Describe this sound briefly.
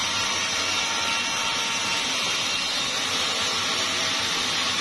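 Sawmill band saw running and cutting lengthwise through a small-leaf acacia log, a loud, steady machine noise throughout.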